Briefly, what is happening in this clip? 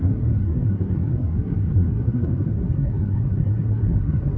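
Cabin noise inside a Boeing 737-700 on approach to land: a steady low rush of engine and airflow noise with a faint high whine from the CFM56 turbofans.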